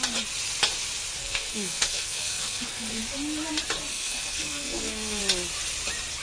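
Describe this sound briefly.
Sliced bell peppers and vegetables sizzling steadily in oil in a hot wok as a metal spatula stirs them. Sharp clicks and scrapes come each time the spatula strikes the wok.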